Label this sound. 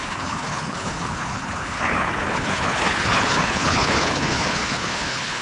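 surf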